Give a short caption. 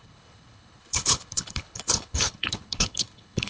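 Irregular crackling and clicking right at the microphone from a hand rubbing a tabby kitten's fur while the kitten mouths and nibbles a finger.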